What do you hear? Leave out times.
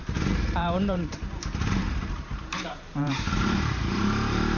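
Motorcycle engine running.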